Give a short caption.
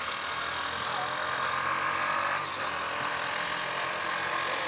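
A motor vehicle driving past on the road below.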